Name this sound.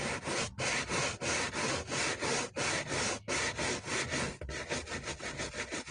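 scrubbing brush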